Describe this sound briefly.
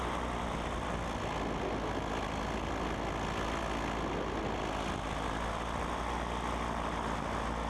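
Paramotor engine and propeller running steadily in flight, a continuous drone whose pitch wavers slightly now and then.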